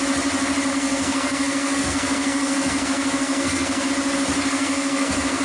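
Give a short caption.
Escalator running: a steady, loud mechanical hum with a fast, continuous low rattle from the moving steps.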